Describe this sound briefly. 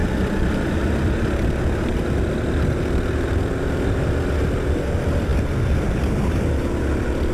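Go-kart engines at racing speed, heard from on board. The pitch rises and falls over and over as the karts accelerate and slow for the corners.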